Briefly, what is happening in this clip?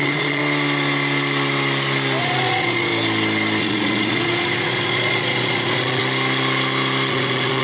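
PS 12 portable fire pump's engine running hard, driving water through the attack hoses.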